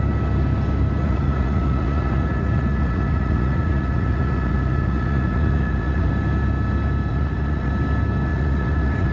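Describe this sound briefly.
Helicopter in flight, heard from inside the cabin: a loud, steady drone of rotor and engine with a steady high whine on top.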